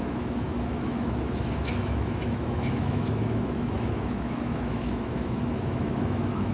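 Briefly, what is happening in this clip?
Crickets chirping in a continuous high trill over a steady low hum and dense low background noise.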